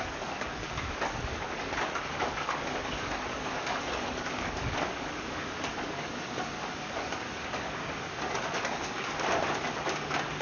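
Steady rain falling on leaves, clay pots and wet paving, with many separate drops ticking and dripping, and a bird calling in the background.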